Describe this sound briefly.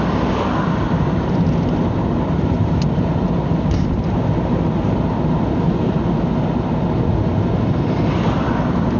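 Steady engine and tyre noise of a car driving along a road.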